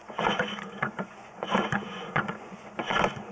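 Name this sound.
camera cable reel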